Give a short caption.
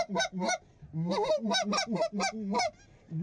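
Geese honking and clucking in quick strings with short breaks between them, from a flock of cackling and lesser Canada geese working decoys, with hunters blowing goose calls back at them.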